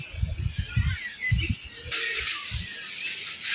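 Outdoor park ambience: irregular low rumbling of wind and handling on a phone microphone, with faint bird chirps and a soft hiss in the second half.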